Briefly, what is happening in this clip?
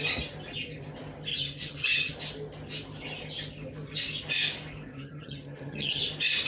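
Table knife scraping on toast and working through a banana.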